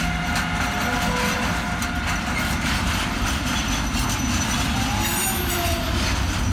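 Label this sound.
freight train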